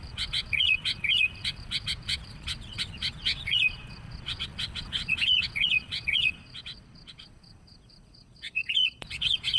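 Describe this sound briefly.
Sooty-headed bulbuls (kutilang) calling in noisy, excited bursts of quick chirping phrases, the agitated call used as a lure for wild bulbuls.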